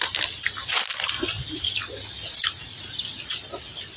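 Someone eating close to the microphone: crunching and chewing, with a quick cluster of sharp clicks about a second in and scattered clicks after.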